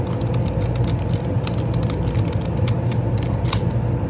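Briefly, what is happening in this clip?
2x2 Rubik's cube being turned by hand: a run of quick, light plastic clicks as its layers snap round.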